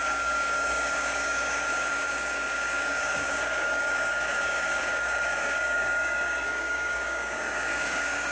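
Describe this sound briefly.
Handheld craft heat tool running steadily, a rush of hot air with a high whine, drying wet ink on kraft cardstock.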